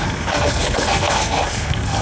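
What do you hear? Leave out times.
A rubber grooming brush swishing through a cat's fur in quick repeated strokes, over the cat's steady low purr.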